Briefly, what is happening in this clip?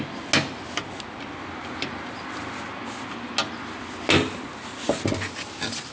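Sharp plastic clicks and knocks as white plastic caps are pressed into the transit-bolt holes in a washing machine's sheet-metal back panel. There are several separate clicks.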